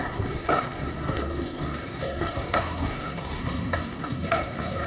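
Julienned ginger sizzling in hot oil in a nonstick frying pan, being stir-fried until fragrant. A wooden spatula stirs it and knocks sharply against the pan several times.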